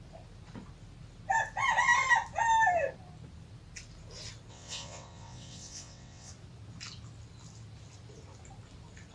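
A rooster crows once, about one and a half seconds in, a loud call of about a second and a half that falls at the end. Faint scattered clicks of eating by hand follow.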